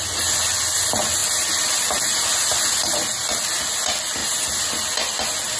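Onion frying in hot oil in a steel kadhai, sizzling steadily, while a perforated metal spatula stirs it, clicking and scraping against the pan about ten times.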